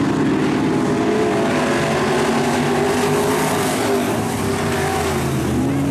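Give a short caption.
Several dirt-track race cars' engines running hard on hot laps, overlapping.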